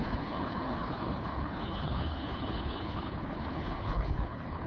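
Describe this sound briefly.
Steady road traffic: cars driving through a junction, with engine rumble and tyre noise.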